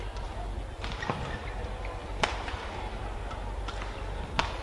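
Badminton rackets striking a shuttlecock in a doubles rally: four sharp hits, a quick pair about a second in, another about halfway through and one near the end, over a steady low hum.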